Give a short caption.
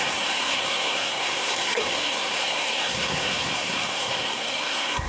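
Kitchen knife cutting dried fish on a wooden board.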